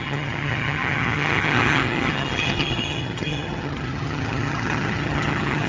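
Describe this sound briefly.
Street traffic: vehicle engines running by in a steady rumble.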